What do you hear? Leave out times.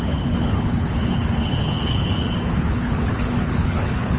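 Birds calling over a steady low rumble.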